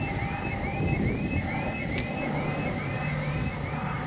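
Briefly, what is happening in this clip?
Airbus A319-132's IAE V2500 jet engines running with a steady rumble and low hum as the airliner rolls along the runway after landing.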